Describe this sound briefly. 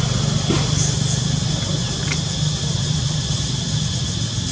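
Outdoor ambience: a steady high insect drone over a constant low hum, with a few faint short chirps.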